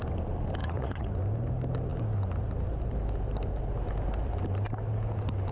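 Storm noise: strong wind rumbling on the microphone with rain drops ticking sharply and irregularly. A low hum swells briefly about one and a half seconds in.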